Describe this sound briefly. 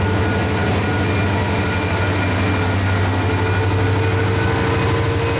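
Norfolk Southern EMD diesel locomotive's engine drone as the unit passes, its pitch slowly rising.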